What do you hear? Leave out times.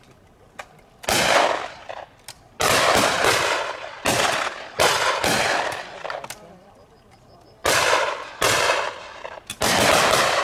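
Shotguns firing at clay pigeons from several pegs at once.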